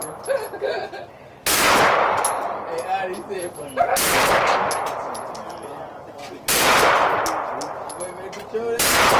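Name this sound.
pistol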